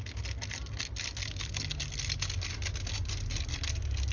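Wooden spatula stirring and scraping through a simmering cream sauce in a pan, a rapid run of small clicks and scrapes over a low steady rumble.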